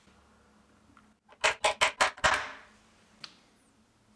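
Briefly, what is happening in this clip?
Woofer mounting screws being driven into a wooden speaker baffle with a power driver, in several short bursts with small handling knocks between them.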